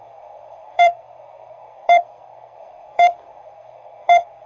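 An avalanche transceiver's 457 kHz transmit pulses received on an Icom IC-706 HF radio in CW mode. Each pulse comes through the radio's speaker as a short beep, about one a second and five in all, over a steady band of receiver hiss.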